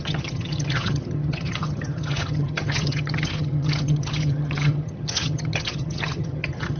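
Jajangmyeon noodles in black bean sauce being stirred and lifted with wooden chopsticks close to the microphone: a dense run of short, wet clicks and squishes, over a steady low hum.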